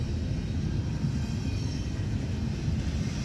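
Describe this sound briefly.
A freight train's empty double-stack well cars rolling past: a steady low rumble of steel wheels on rail.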